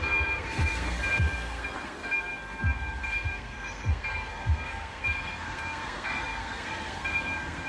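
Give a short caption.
Level-crossing warning bell ringing steadily while the crossing is closed ahead of a train.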